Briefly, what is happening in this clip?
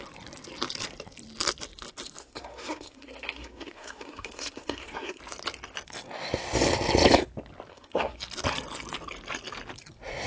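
Close-miked chewing and wet mouth sounds of a person eating dumplings: a steady run of small smacks and clicks, with a few louder bursts.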